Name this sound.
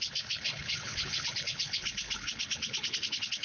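bulbul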